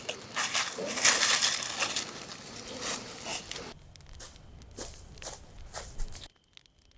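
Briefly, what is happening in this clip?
Rustling and crunching of playing cards and dry ground litter as someone gathers up cards from the ground, in several irregular spells with short quiet gaps.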